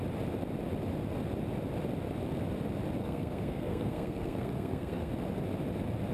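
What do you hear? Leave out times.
Steady wind rush and road noise of a car driving, picked up by a camera mounted on its hood.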